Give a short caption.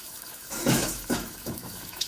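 Metal kitchen tongs knocking against a stainless steel pot, with sauce dripping and splashing as pieces of cooked chicken are lifted out.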